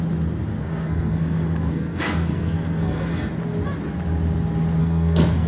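Hino dump truck's diesel engine running with a steady low drone as the truck manoeuvres, with a few short hisses about one and a half seconds in and again near the end.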